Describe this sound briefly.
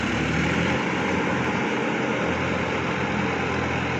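Sonalika DI-50 RX tractor's diesel engine running under load in wet mud.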